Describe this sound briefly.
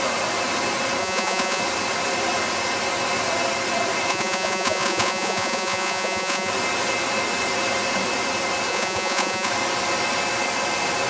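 Steady process machinery running: electric agitator motors and equipment on stainless cooking and mixing kettles, a constant hiss with several held hum tones.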